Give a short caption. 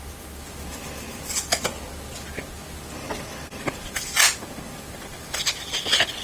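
Hands handling clear acrylic cutting plates, a thin metal cutting die and card stock: scattered light clicks and scratchy, papery rustling.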